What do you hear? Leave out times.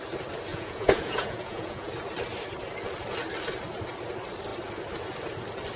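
1995 Schwinn Classic Cruiser bicycle rolling steadily along a paved path: a continuous rumble of tyres on asphalt and rattle from the bike.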